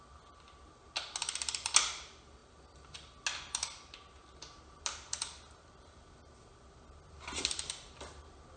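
Click-type torque wrench tightening small-block Chevy connecting-rod cap bolts. There are quick runs of ratchet clicks as the handle swings back, several times. About two seconds in comes a single louder, sharper click, typical of the wrench releasing at its 45 ft-lb setting.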